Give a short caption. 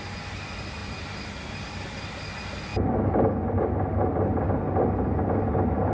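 Running noise of a JR Hokkaido 711 series electric train, heard from inside the cab as it travels along the track.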